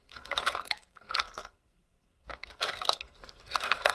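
Loose screws, bolts, nuts and other small metal hardware in a wooden box clinking and rattling as a hand rummages through them, in about five short bursts with a brief pause about one and a half seconds in.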